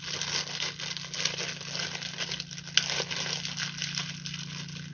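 Crinkling and tearing of a small plastic wrapper being handled and opened, with many small crackles and a sharp click about three seconds in.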